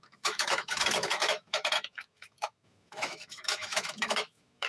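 Quick plastic clicks and rattles of AA batteries being pushed into the spring contacts of a toy airliner's plastic battery compartment, in two bursts.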